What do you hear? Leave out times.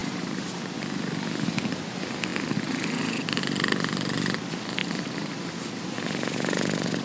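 A house cat purring quietly and steadily while it is stroked and massaged.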